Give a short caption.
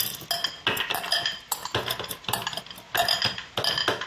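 Soaked jowar grains being spooned from a glass bowl into a stainless-steel mixer-grinder jar.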